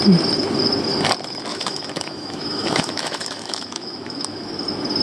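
Plastic fish bags and box liner rustling and crinkling as they are handled, with scattered crackles, over a steady high-pitched whine.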